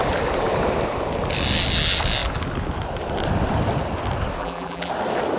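Wind buffeting the action-camera microphone over shallow sea water, with a sharper burst of hiss about one and a half seconds in that lasts about a second.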